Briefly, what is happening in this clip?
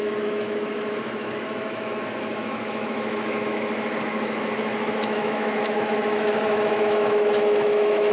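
Lionel O-gauge Texas Special F3 passenger train running on three-rail track, its motors humming steadily under a fast patter of wheel clicks.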